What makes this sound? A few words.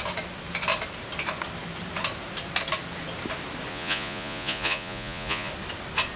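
dog toy squeaker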